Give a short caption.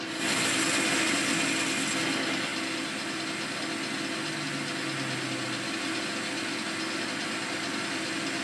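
Boxford metal lathe running with a turning tool cutting the spinning workpiece, taking a light cut of a few thou.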